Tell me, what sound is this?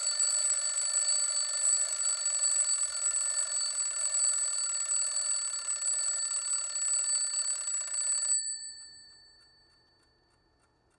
Sound effects > Objects / House appliances
ALRMClok-Blue Snowball Microphone, CU Windup, Ringing Nicholas Judy TDC
A wind-up alarm clock ringing.
alarm, Blue-brand, clock